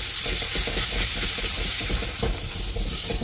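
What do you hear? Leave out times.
Onion-tomato masala with chilli, turmeric and fennel powder sizzling in oil in a steel kadai, with a spatula stirring and scraping it across the pan in irregular strokes. This is the masala being fried until the oil separates.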